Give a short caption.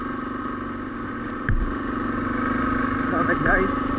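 Suzuki DR650 single-cylinder motorcycle engine running at a steady pull up a steep gravel track.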